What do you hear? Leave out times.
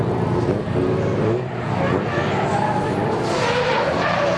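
Drift car engine revving hard through slides.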